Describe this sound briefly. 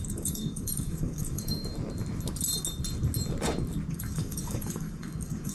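Shepherd-mix dog chewing and gnawing a plush rope toy.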